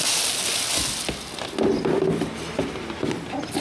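Plastic wrapping inside a shoebox rustling as a hand presses on it, followed by several sharp taps and knocks of the box and wrapping being handled.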